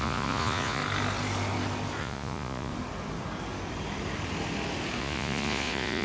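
A steady engine drone with a low hum, its higher part swelling and fading and dropping off suddenly near the end.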